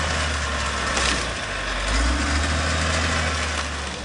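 Caterpillar 815 compactor's 3306 diesel engine running under load as its spiked steel wheels roll over and crush debris, with crunching and cracking that is loudest about a second in.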